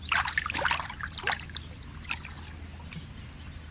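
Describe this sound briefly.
Water splashing and trickling in several short, irregular bursts.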